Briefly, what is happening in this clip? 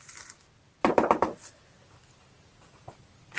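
Small handling noises from card stock and a plastic tub holding clear embossing powder: brief scratchy rustling and scraping.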